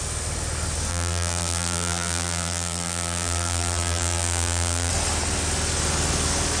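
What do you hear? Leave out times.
An engine running steadily, a low even hum under a constant hiss. The sound shifts abruptly a few times.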